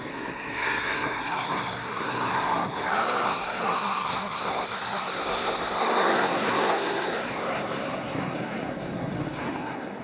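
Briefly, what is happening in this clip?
McDonnell Douglas F-15E Strike Eagle on landing approach, its twin jet engines giving a loud, high-pitched whine over a rushing roar.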